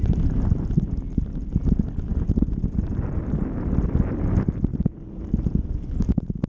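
Bicycle rattling and clattering as it rolls fast down a rough dirt trail, its tyres running over dirt and rocks, with a rapid, uneven run of knocks and wind on the microphone. There is a brief lull just after the middle and a few sharp clicks near the end.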